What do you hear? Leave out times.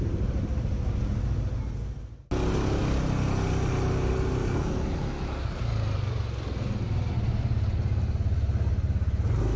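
Motorcycle engine running at low speed, with a heavy low rumble of wind on the microphone.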